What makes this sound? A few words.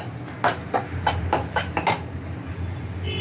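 spoon and pan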